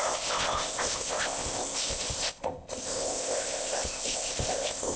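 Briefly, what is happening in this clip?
Compressed-air blow gun on a rubber air hose hissing steadily as it blows out the underside of a lawnmower deck.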